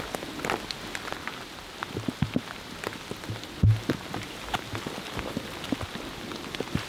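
Rain falling, with many irregular drops striking close by as sharp taps over a faint steady hiss, and one heavier thud about three and a half seconds in.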